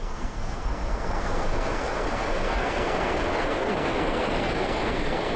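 Ocean surf breaking on the beach, the rush of a wave swelling to its loudest about three to four seconds in, with wind buffeting the microphone.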